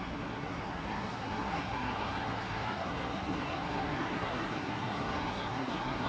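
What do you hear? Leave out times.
Embraer regional jet taxiing, its turbofan engines running steadily at taxi power.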